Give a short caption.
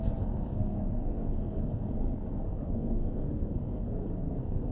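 Steady low rumble of road and engine noise from a car driving along a road, heard from inside the cabin.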